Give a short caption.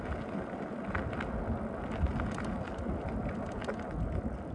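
Fat-tyre electric bike rolling along a gravel road.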